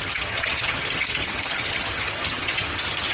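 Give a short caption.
Light rain falling steadily on a wet paved street, with scattered sharp taps of drops striking close by.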